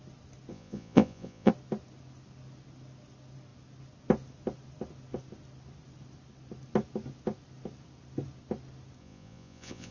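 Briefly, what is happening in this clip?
Scattered light clicks and taps from a thermal paste syringe being worked on a graphics card's GPU chip, over a faint steady low hum.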